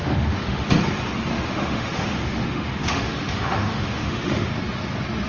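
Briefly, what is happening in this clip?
AVC BP-700 bundle shrink wrapper and KT-1200 shrink tunnel running with a steady mechanical hum. A few sharp knocks and clacks come from the machine's mechanism and the boxes as they are handled.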